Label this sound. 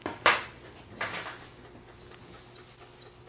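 scissors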